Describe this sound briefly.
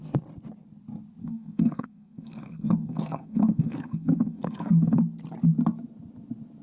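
Muffled sloshing and rubbing with many irregular knocks, picked up by an iPhone's own microphone while the phone is being washed.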